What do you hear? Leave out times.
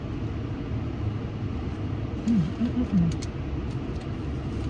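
Steady low rumble of an idling car, heard from inside the cabin.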